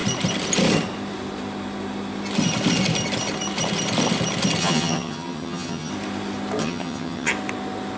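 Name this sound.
sewing machine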